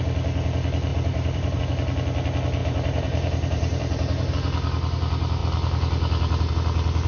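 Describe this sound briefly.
Mercedes E55's 5.4-litre V8 cold-starting through an open exhaust: long-tube headers, X-pipe, no catalytic converters or resonators, full 3-inch pipes to stock mufflers.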